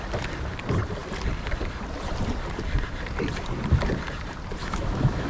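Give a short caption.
Wind buffeting the microphone over choppy water lapping against a small plastic boat's hull, with scattered light knocks.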